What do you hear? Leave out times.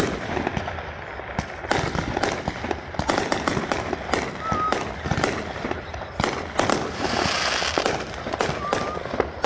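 Fireworks going off.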